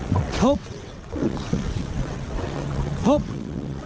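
Llaut rowing crew at stroke: wind noise on the microphone over water and oar sounds, broken by two short shouted stroke calls, about half a second in and near the end.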